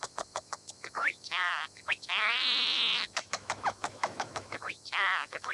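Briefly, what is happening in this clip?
Scaly-breasted munia singing.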